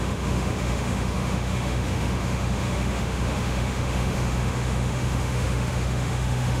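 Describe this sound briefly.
Heavy engine running steadily and loudly at a constant speed.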